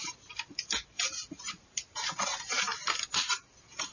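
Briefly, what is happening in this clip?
Metal book rings being snapped open and card pages slid off them, with paper handling: a string of irregular small clicks and rustles.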